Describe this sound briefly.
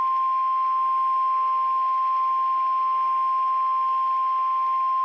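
Emergency Alert System SAME header played through a Kaito weather radio's speaker.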